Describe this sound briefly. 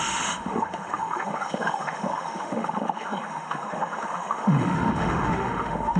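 Water gurgling and hissing in a slow repeating cycle.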